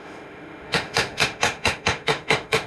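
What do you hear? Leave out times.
Mallet tapping a 6 mm V-tool carving chisel into limewood.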